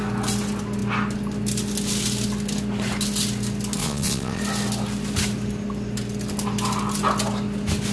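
Plastic seasoning shaker shaken over raw meatloaves, the dry rub rattling in faint scattered bursts over a steady low hum. A louder voice-like sound comes in near the end.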